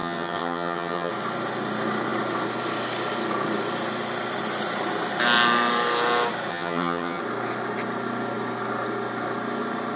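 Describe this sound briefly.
Wood lathe running steadily, with a paper towel rubbing on the spinning wooden pepper-mill head as the finish is buffed to a high gloss.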